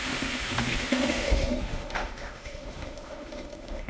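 Kitchen sink tap running while hands are washed under it; the water shuts off about one and a half seconds in.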